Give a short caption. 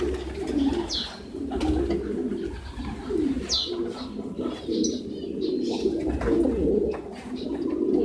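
A flock of racing pigeons cooing continuously, many voices overlapping, with light sharp clicks of beaks pecking grain off concrete.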